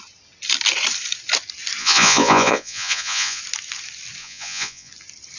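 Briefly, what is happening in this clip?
Dry grass and brittle dead stems crunching and rustling close to the microphone in irregular bursts.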